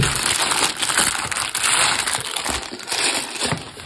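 Clear plastic wrapper crinkling and rustling as it is pulled off a new calculator, with a light knock at the start and another near the end.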